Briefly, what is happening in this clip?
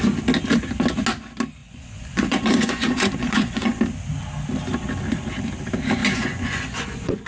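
Small plastic toys, a Littlest Pet Shop pet carrier and toy bed, being handled and set down: irregular clicks, taps and light scrapes of plastic.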